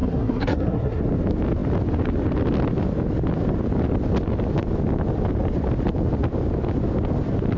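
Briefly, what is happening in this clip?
Steady rush of wind on the microphone mixed with the road and tyre noise of a car driving at freeway speed, with occasional light ticks.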